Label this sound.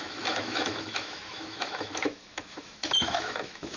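sewing machine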